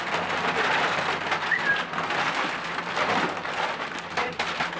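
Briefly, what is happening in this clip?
Wrapping paper crinkling and tearing.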